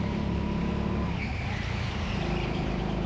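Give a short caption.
Racing kart engine running hard at high revs on board. Its pitch dips and climbs back several times as the throttle is lifted and reapplied.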